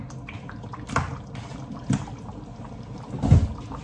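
A pot of curry simmering with a soft, steady bubbling, with two light knocks and a louder thump about three and a half seconds in.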